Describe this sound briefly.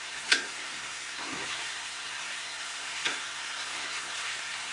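Chicken thighs sizzling in a wide enamelled pan of onions and reducing liquid while they are turned over with metal tongs. A steady hiss with a few light clicks and knocks of the tongs.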